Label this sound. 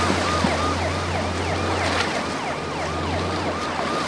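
siren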